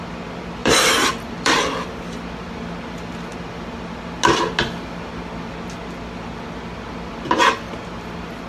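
A spoon scraping and clinking against a saucepan as thick no-bake cookie mixture is scooped out, in a few short bursts a couple of seconds apart, the first a longer scrape.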